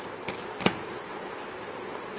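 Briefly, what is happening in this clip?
Deck of oracle cards being shuffled by hand: an irregular run of sharp card slaps and flicks.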